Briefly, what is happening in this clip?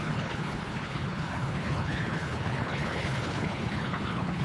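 Street traffic running past.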